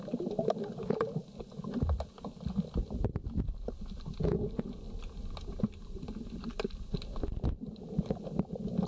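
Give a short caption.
Low, muffled rumbling of water moving around an underwater camera, with many scattered sharp clicks.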